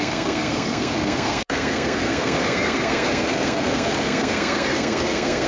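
Waterfall water rushing and splashing in a steady, even roar, with faint distant voices under it. The sound cuts out for an instant a little under two seconds in.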